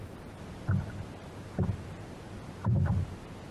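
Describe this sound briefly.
Small waves slapping against a sit-on-top kayak's plastic hull.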